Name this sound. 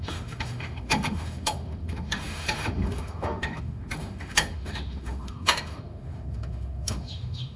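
wrench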